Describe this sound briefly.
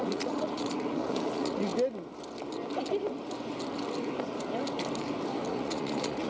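Indistinct voices over a steady outdoor hubbub, with many small clicks and knocks scattered throughout.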